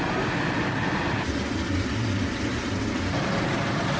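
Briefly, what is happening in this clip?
Kitchen cooking noise that changes abruptly several times.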